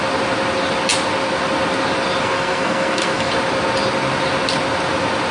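Three MultiPro MMA inverter arc welders switched on and idling at 120 amps with no arc struck, their cooling fans making a steady hum with a constant tone. A few sharp ticks sound over it, the clearest about a second in.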